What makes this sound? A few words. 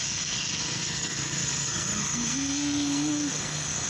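bell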